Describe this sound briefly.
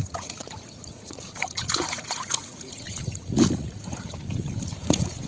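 Water trickling and dripping, with irregular small taps and knocks.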